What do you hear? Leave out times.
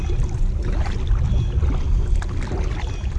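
Kayak paddle strokes dipping into calm river water.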